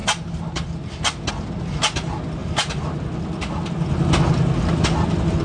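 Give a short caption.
Vintage stationary engine with large spoked flywheels running.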